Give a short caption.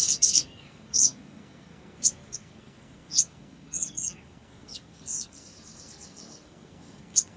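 Male olive-backed sunbird singing from a cage.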